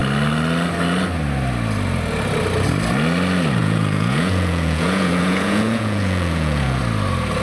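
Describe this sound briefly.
A diesel LuAZ-969's 1.6-litre engine, bogged in marsh mud and blowing dark smoke, revs under load as the driver tries to power out.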